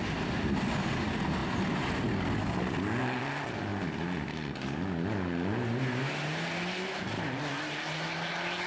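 Rally car engine running hard through a corner: the revs dip and rise several times, then climb steadily as it accelerates away near the end.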